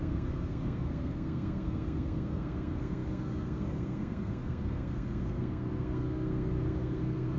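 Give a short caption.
Ford Focus RS's turbocharged 2.3-litre four-cylinder at a steady cruise, heard from inside the cabin: a continuous low engine drone mixed with tyre and road rumble.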